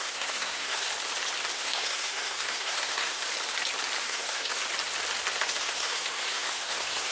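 A steady rain-like hiss with scattered light ticks and crackles, starting just after a moment of silence and beginning to fade near the end.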